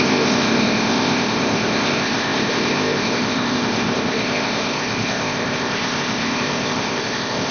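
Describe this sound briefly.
Two-spindle CNC wood lathe running, its knives cutting two spinning wooden walking-stick blanks at once: a steady machine hum with one strong low tone under a dense hiss of cutting.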